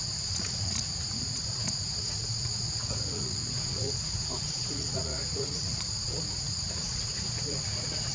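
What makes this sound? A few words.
insects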